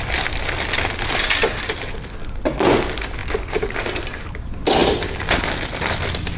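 Clear plastic bag crinkling as plastic model-kit sprues are handled and pulled from it, with two louder crackles about two and a half and five seconds in.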